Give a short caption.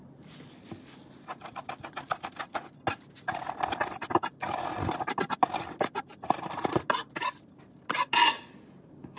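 Chef's knife chopping fresh coriander on a wooden cutting board: a quick run of sharp knocks.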